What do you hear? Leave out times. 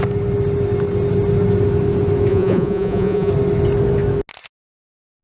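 Steady airliner cabin noise.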